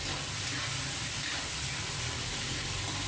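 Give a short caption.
Shrimp frying with tomato in a hot metal wok: a steady sizzle, with a metal ladle scraping and clinking against the pan several times as it is stirred.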